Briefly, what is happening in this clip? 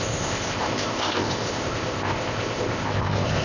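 Volvo side-loader garbage truck's diesel engine running while its automated arm grabs, tips and sets down a wheelie bin, with five or so sharp clunks from the bin and arm.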